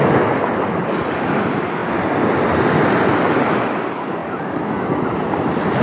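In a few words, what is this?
sea waves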